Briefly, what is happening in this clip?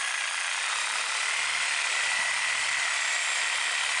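Reciprocating saw (Sawzall) cutting into the thick root ball of an ornamental grass clump.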